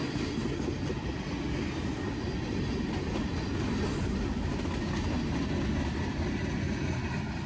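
Loaded freight cars (tank cars, a covered hopper and a boxcar) rolling past close by: a steady low rumble of steel wheels on rail with a dense clatter of clicks over the joints, easing off a little near the end as the last cars go by.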